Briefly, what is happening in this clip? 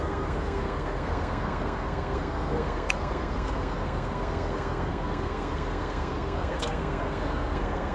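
Steady outdoor background hum and noise with faint distant chatter, broken by a few light clicks.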